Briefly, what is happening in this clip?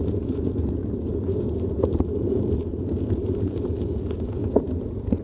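Mountain bike rolling fast over a gravel track: a steady rumble of the tyres on gravel.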